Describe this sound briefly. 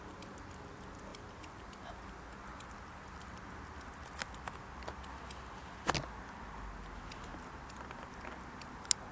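A European hedgehog foraging and eating in straw bedding: soft rustling and chewing made of many small scattered clicks.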